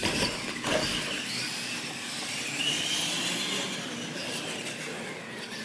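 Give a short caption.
Electric R/C monster trucks racing on concrete: the motors and gears whine, falling and rising in pitch as the trucks speed up and slow, over rough tyre and drivetrain noise.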